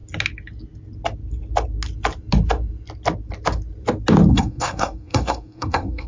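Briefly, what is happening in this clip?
Slime being handled.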